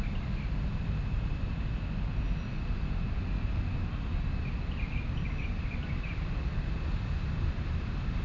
Taipei Botanical Garden, Taiwan - In the Park
in the park, Sony PCM D50 + Soundman OKM II
4 June 2012, ~18:00